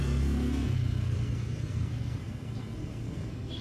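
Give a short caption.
A car's engine close by, as the car drives along the street.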